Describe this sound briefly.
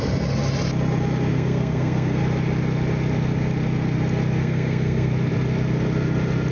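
Small motor scooter engine running steadily as it is ridden along a road, with road and wind noise.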